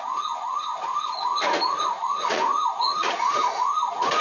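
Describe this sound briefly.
Battery-powered toy siren sounding.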